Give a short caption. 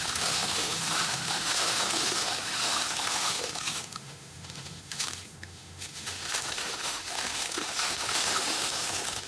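Wet, gritty sand-cement with small stones crumbling between hands over a bucket of water, grit and water trickling and splashing back in. It comes in several long spells with short quieter pauses between them.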